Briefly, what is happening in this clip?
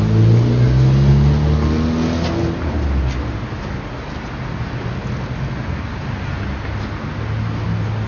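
Street traffic: motor vehicles driving past, their engines rising in pitch as they pull away, several times over a steady traffic hum.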